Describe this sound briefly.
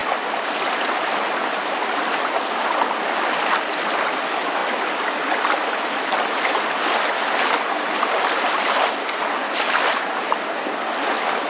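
Gentle water lapping with rain falling steadily: an even hiss with soft, irregular splashes.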